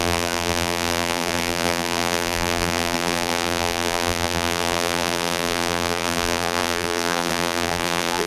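Shallow rocky mountain stream running over stones: a steady rush of water.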